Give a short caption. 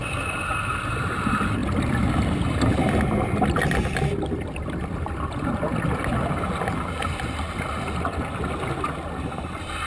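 Underwater breathing through a scuba regulator.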